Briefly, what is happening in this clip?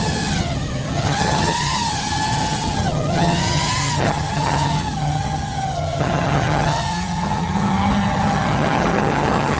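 FPV racing drone's motors whining, the pitch rising and falling with the throttle, over a rally car's engine and gravel noise. There are several short rushes of noise.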